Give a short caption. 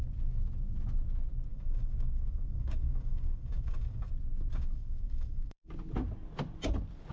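Steady low rumble of a van driving, heard inside the cab, with scattered small clicks.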